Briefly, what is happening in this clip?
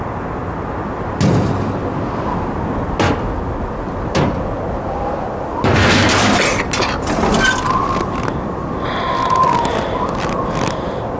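Scattered knocks and thuds around a freshly crashed car.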